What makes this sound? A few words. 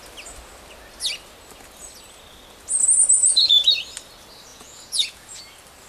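songbird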